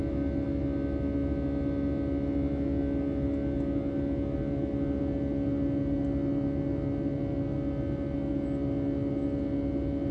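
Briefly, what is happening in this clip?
Boeing 757-300 cabin noise during the climb after takeoff, heard from a window seat over the wing: the jet engines' steady drone with a constant hum.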